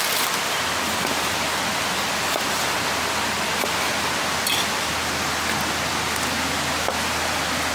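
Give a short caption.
Tomatoes being cut into wedges by hand over an earthenware dish.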